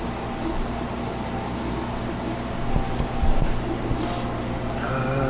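Steady low hum of aquarium pumps and filtration equipment, with a couple of faint clicks and a brief hiss about three and a half seconds in.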